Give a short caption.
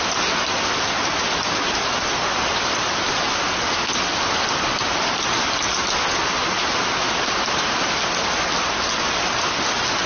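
Steady, even rain falling, with scattered individual drop ticks over the hiss.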